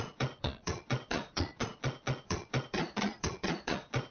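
Rapid, evenly paced hammer blows on steel, about six a second, each with a short metallic ring.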